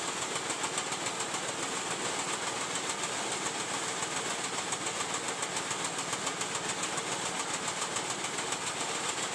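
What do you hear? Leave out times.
Grain bin sweep auger running: a loud, steady mechanical noise with a fine rattle that does not change.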